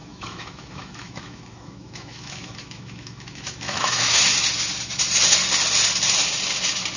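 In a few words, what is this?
aluminum foil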